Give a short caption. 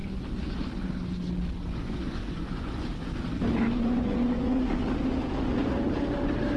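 Underwater hydrophone recording beneath lake ice of snowmobiles running on the ice: a steady engine drone.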